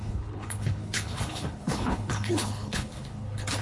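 Footsteps and sharp knocks as someone climbs into a gutted camper and steps over loose wood scraps and debris on its floor, about half a dozen separate knocks and clatters, with a steady low hum underneath.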